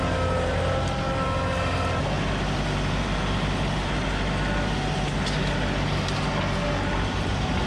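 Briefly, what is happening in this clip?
Compact tractor engine running steadily under way, with a steady whine over it.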